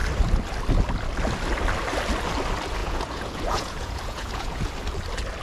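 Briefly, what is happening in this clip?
Wind buffeting the microphone with a heavy low rumble, over small waves washing and splashing against shoreline rocks.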